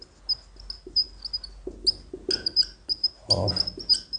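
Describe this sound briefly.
Marker pen squeaking on a whiteboard as words are written: a rapid run of short, high squeaks with soft scratching strokes between them.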